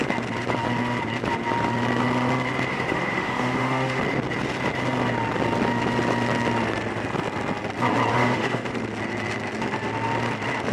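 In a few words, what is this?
race car engine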